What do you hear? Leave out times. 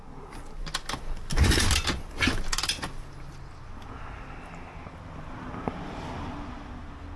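Kick-start attempt on a YCF pit bike's 170 cc single-cylinder engine.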